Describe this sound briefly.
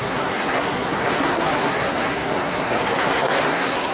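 Shallow stream water running steadily, with a few small splashes.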